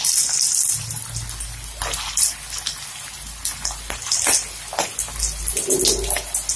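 Hot oil in a frying pan sizzling and spitting with irregular crackling pops as potato patties (aloo tikki) are laid into it one by one for shallow frying.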